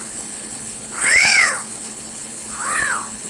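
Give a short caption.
A small kitten mewing over and over.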